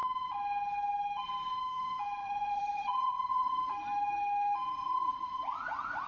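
Fire engine siren sounding a two-tone hi-lo pattern, alternating between a higher and a lower note a little under a second each. Near the end it switches to fast repeated rising sweeps.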